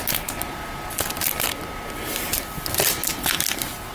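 Clear plastic packaging bag crinkling as it is handled and put down, a scatter of short, irregular crackles.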